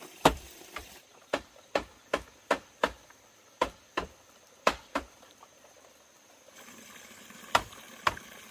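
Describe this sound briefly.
Bamboo roof poles being struck while they are fitted into the frame. There are a few single sharp knocks.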